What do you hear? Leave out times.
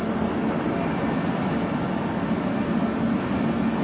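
Steady rumble of a car and a tram approaching along a city street, slowly growing louder.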